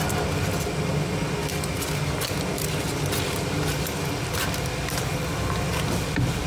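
Wooden spatula stirring chopped meat in a non-stick frying pan, with scattered light clicks and scrapes of the spatula against the pan over a steady low hum.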